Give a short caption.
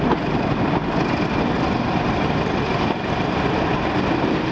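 Class 31 diesel-electric locomotive 31430 approaching at the head of a passenger train. Its English Electric V12 engine runs with a steady low rumble that grows louder as it nears.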